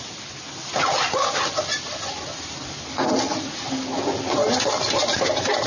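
Semolina halwa sizzling in an aluminium kadhai while a metal slotted spoon stirs and scrapes it round the pan. The water has almost cooked off and the halwa is thickening. There is a sharp knock right at the start.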